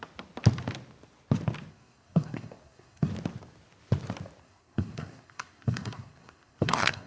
Sound effects > Human sounds and actions
Footsteps on a wooden floor in the "Paranthoën" big room of the Logelloù artistic center, Penvénan, Bretagne. "Normal" pace, heavy leather shoes. Mono recording, MKH50 / Zoom F8.